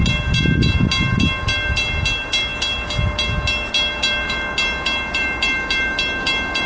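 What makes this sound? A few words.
crossing bell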